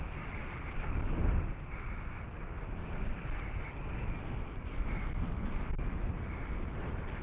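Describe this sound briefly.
Road traffic heard from a moving bicycle, with steady wind rush on the microphone.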